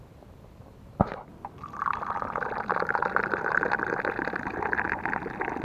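Tea poured from a teapot in a steady stream into a glass, from about two seconds in until just after the end, preceded by a single sharp knock about a second in.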